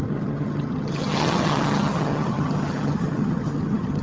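Steady rushing noise over a low rumble, like surf or wind, laid under a title card. It swells about a second in and then eases back.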